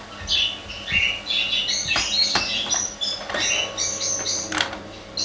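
Budgerigar chattering in a run of short, high chirps and warbles, with a few sharp clicks.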